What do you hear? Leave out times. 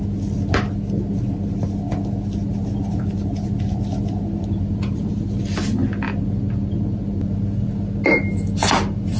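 Dry granules poured from a plastic bag into a white ceramic canister.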